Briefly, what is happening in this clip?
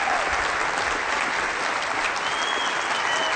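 Audience applauding steadily, with a few short high calls over the clapping.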